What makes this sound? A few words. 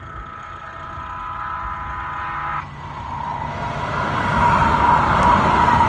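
light rail train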